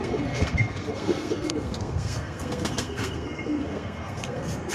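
Domestic pigeons cooing, with a couple of sharp clicks near the end.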